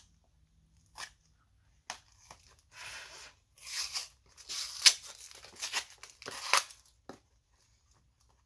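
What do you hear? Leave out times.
Packaging being torn and crinkled in short spells as a mailed package is worked open, with a few sharp clicks among the rustling.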